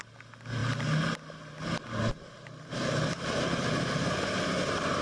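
Lifted Ford Super Duty pickup truck's engine pulling up a muddy gravel track and driving past. The sound drops away and comes back abruptly several times, and there is one sharp knock about two seconds in.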